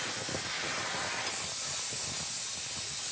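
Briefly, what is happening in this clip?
Gas welding torch flame hissing steadily while it heats and welds a cracked aluminium alloy wheel rim with filler rod.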